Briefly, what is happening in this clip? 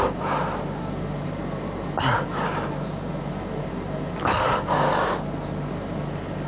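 A man's hard, forceful breathing under the strain of overhead triceps extensions.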